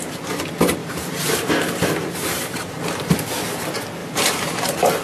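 Knife slitting the packing tape on a cardboard box, then the cardboard flaps being pulled open: soft scrapes, rustles and small clicks, loudest about four seconds in.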